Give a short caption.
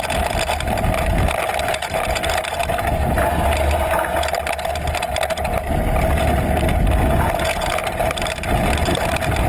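Trek Fuel EX8 full-suspension mountain bike rattling and jolting down rocky dirt singletrack, heard close up from a GoPro on the seat post: constant clatter of the frame and drivetrain over bumps and knobby tyre noise on dirt, with a steady hum underneath.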